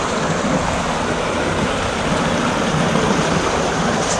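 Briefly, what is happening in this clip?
Water rushing steadily through a concrete irrigation ditch.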